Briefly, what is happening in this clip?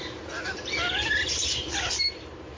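Caged lorikeets giving short, squeaky rising chirps and screeches, with wing flapping and rustling against the cage.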